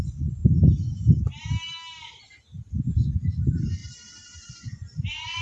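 Goats bleating in the distance: three long bleats, the last the loudest, over bursts of low rumbling noise.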